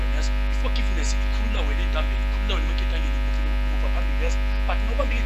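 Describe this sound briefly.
Steady low electrical mains hum, with faint, brief scattered sounds over it and a couple of small clicks.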